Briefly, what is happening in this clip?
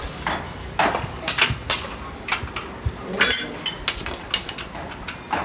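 Sharp metal clinks and knocks of hand tools against a bicycle's frame and wheel parts, coming at irregular intervals.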